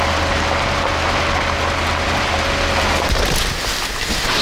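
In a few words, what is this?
vehicle engine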